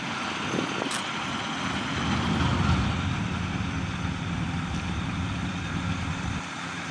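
Snow blower mounted on the front of a van running steadily as it throws a plume of snow, a continuous engine drone under a steady rush of noise. A single sharp click about a second in.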